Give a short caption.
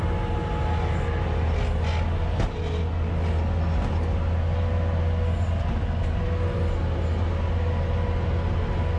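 Bobcat S250 skid-steer loader's diesel engine running steadily under load while pushing snow, heard inside the cab as a loud low drone with a steady whine above it and a few brief clunks.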